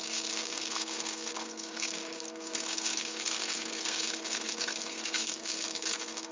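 Clear plastic packaging bag crinkling and rustling as it is handled and torn open by hand, with a faint steady hum underneath.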